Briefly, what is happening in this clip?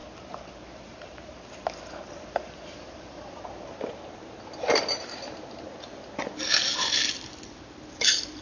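Dried tea herbs, flowers and leaves handled and dropped into a glass teapot: a run of short, dry crinkling rustles.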